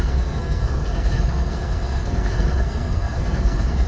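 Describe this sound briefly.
GE ES40DC diesel-electric locomotive's GEVO-12 four-stroke V12 diesel idling.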